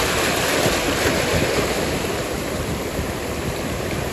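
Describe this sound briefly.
Ocean surf.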